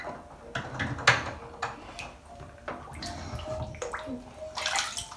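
Bathwater splashing and lapping in a tub as a child moves about and handles floating toys, with several short splashes, the sharpest about a second in.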